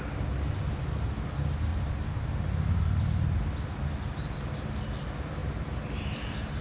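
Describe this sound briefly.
Crickets trilling steadily, with a few faint short bird chirps scattered through.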